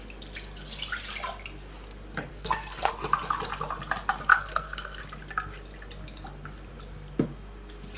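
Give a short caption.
Sour cherry juice poured from a carton into a glass cup, splashing and rising in pitch as the cup fills.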